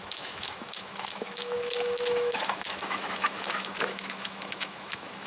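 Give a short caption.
A dog, half Tosa Inu, panting and ticking along on asphalt close by.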